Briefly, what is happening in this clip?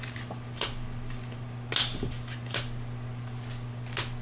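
Tarot cards snapping sharply as they are picked out of a fanned spread on a cloth-covered table: five separate snaps at uneven intervals, over a steady low hum.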